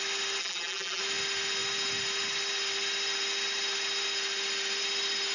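Parkside PTBM 710 A1 bench drill press motor running steadily at about 890 rpm while its 10 mm bit drills into steel flat bar under load. The sound is an even whine with one constant hum, and the motor holds its speed under the cut.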